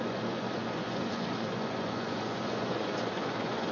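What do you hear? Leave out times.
Steady drone of a news helicopter's engine and rotor, heard from inside its cabin, holding an even level throughout.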